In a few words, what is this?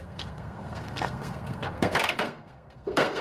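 microwave chassis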